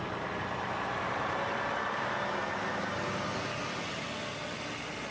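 Semi-trucks pulling tank trailers driving past close by: heavy truck engines running with tyre noise, loud and steady.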